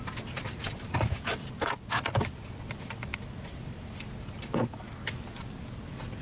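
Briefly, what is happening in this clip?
Scattered light taps and clicks of a silicone pastry brush and batter bowl against an electric crepe pan.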